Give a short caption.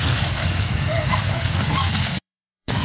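Steady outdoor background noise, a low rumble with a high steady hiss over it, with a few faint short calls that rise and fall in pitch.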